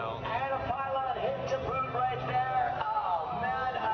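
A man commentating on the air race over a public-address loudspeaker, with a steady low engine drone underneath from the race plane flying the course.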